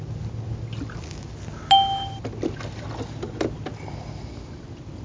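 A single sharp metallic ding about one and a half seconds in, ringing briefly, followed by a few light knocks as a small flounder is handled at the boat's side, over a low steady hum.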